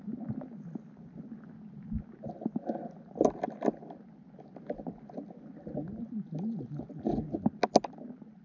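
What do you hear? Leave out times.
Muffled underwater stream sound picked up by a submerged camera: low gurgling and rumbling that swells and fades irregularly.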